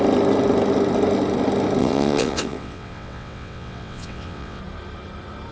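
Twin-tub washing machine wash motor running, belt-driving the pulsator pulley in its reverse direction. About two seconds in there are two sharp clicks, and the running noise drops to a much quieter low hum.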